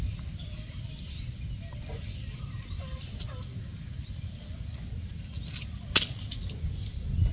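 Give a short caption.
Low rumble of wind on the microphone, with a small bird's short rising chirps repeating in the background.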